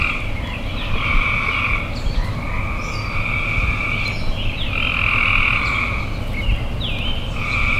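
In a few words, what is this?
frog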